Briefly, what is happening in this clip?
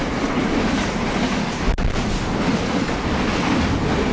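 Intermodal container freight train passing close at speed, its wagons rumbling and clattering over the rails.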